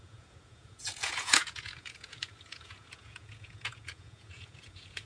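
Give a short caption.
Packaging being handled: irregular bursts of rustling and crinkling plastic and paper wrapping, broken by a few sharp clicks.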